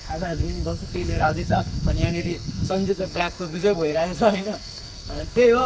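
A man talking over a steady, high-pitched chorus of insects in the trees.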